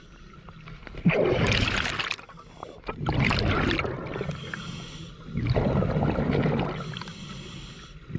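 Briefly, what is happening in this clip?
Open-circuit scuba diver breathing through a regulator underwater.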